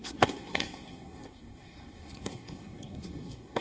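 Tennis ball struck by rackets: a sharp hit of a serve about half a second in, a fainter hit about two and a half seconds in, and another sharp hit near the end.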